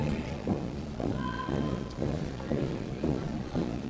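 Marching footsteps of an armed color guard moving in step on a carpeted floor, a steady cadence of about two steps a second.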